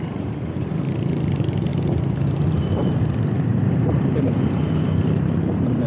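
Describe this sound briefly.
Motorbike engine running as it pulls away from a stop and rides across an intersection, among other motorbikes in traffic.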